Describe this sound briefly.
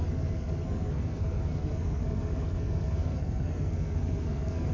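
Semi truck's diesel engine running steadily, a continuous low rumble with a faint steady hum over it.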